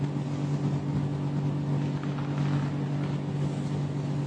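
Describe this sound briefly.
A steady low hum made of several held tones, unchanging in pitch and level.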